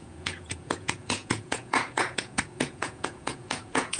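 One person clapping hands steadily, about five claps a second, picked up by a video-call microphone with a faint low hum behind it.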